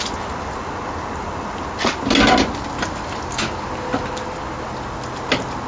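Raw spatchcock chicken laid down onto a metal grill plate, with one loud slap-like thud about two and a half seconds in, followed by a few light knocks as it is pressed into place.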